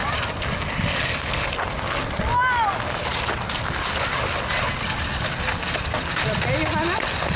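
Young children's voices: a short high-pitched call that rises and falls about two and a half seconds in, and more brief vocal sounds near the end, over a steady rushing outdoor noise.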